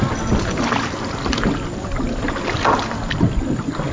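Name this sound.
canoe paddle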